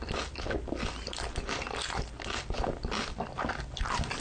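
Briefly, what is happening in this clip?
Close-miked eating of crispy boneless Korean fried chicken with shredded raw green onion.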